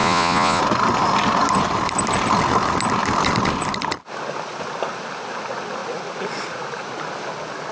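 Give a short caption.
Mountain bike rattling and clattering over a rocky, stony trail at speed, with a constant rough rush of tyre and riding noise and many sharp knocks.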